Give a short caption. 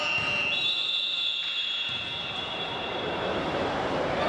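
Basketball game on a hardwood gym floor in a large hall: the ball bouncing, sneakers squeaking and players calling out.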